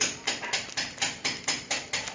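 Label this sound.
knocking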